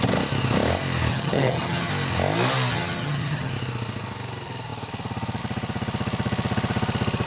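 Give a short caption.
Barton TZ 125 motorcycle's 125 cc air-cooled single-cylinder engine running just after starting.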